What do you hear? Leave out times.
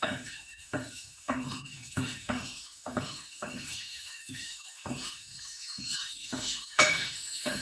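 Kitchenware clinking.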